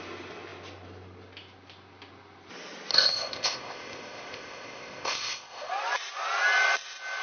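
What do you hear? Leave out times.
A string of quick-cut metalworking sounds. First a machine runs with a steady low hum, matching a horizontal metal-cutting band saw working through steel tube.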